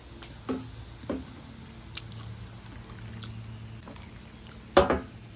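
Soft eating sounds, a few quiet crunches and clicks from someone eating a sandwich and chips, over a steady low hum. One short louder sound about five seconds in.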